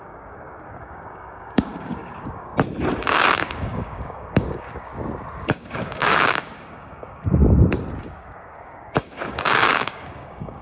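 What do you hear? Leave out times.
Shots from a 500-gram consumer fireworks cake.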